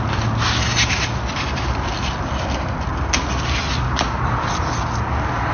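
Hands brushing and handling cucumber vines and leaves, a light rustling and scraping with a sharp click about halfway through, over a steady low hum.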